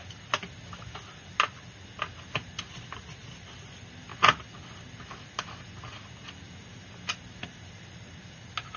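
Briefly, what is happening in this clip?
Screwdriver working screws out of a plastic speedometer housing: irregular sharp clicks and small ticks as the screws turn and are set down on the workbench, over a faint steady high-pitched whine.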